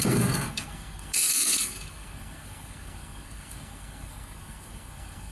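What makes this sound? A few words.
boat engine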